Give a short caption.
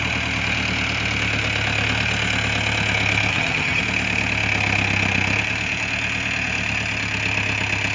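Diesel tractor engine running steadily under load as its front dozer blade levels soil.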